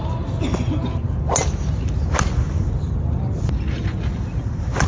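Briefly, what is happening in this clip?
Golf irons striking range balls.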